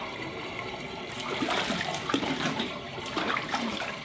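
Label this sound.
draining water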